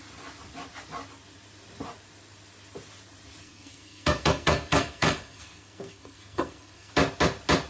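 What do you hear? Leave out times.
Chicken and peppers frying softly in a pan while a wooden spatula stirs and scrapes them.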